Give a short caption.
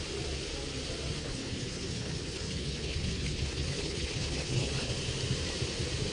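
Water cascading down an artificial rock waterfall, a steady rushing noise with a deep rumble underneath.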